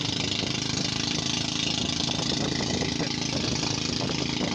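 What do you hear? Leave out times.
Boat engine running steadily while under way, with water splashing at the hull.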